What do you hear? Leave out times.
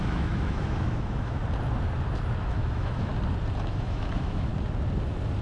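Road traffic: a steady rumble of passing vehicles.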